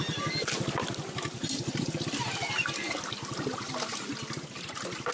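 Raw mutton pieces being scooped by hand and dropped into a metal cooking pot: wet squelching and slapping, with a few sharp knocks, the loudest near the end.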